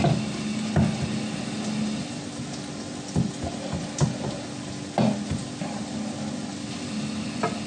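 Potato-and-egg Spanish omelette mixture sizzling in an oiled frying pan while a spatula spreads it, scraping and tapping against the pan about six times, the sharpest tap about five seconds in.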